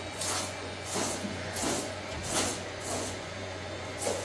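Short straw hand broom sweeping a carpet: a brisk swish with each stroke, about one and a half strokes a second, over a faint steady low hum.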